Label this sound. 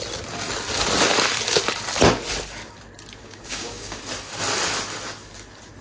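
plastic bag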